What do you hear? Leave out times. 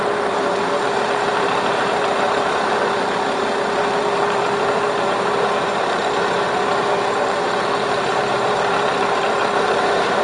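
MSC 10" x 54" vertical milling machine running steadily: a constant mechanical hum with a steady whine from the spindle drive. Two short clicks come in the latter half.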